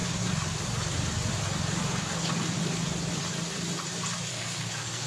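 Steady hiss of background noise with a low hum underneath; the hum fades out near the end.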